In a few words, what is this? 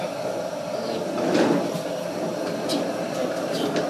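ride-on toy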